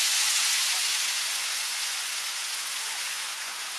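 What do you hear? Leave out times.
Park fountain's water jets splashing with a steady hiss.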